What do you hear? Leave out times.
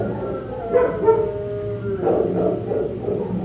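Dogs barking in a shelter kennel, in repeated bouts of rapid barks with brief lulls between them, mixed with some whining calls.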